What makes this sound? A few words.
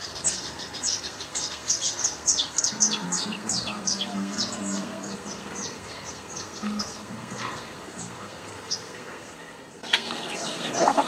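chickens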